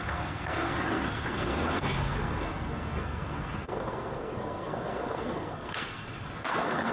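Outdoor street sound with indistinct voices over a low steady hum, broken by a few sharp clicks. A loud, sudden noise comes in near the end.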